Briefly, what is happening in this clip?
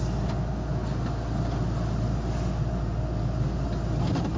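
Diesel truck engine running steadily while driving, heard from inside the cab.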